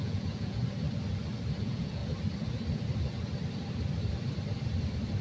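Interior sound of a CTA Red Line rapid-transit car running along the track: a steady low rumble with a faint hiss above it.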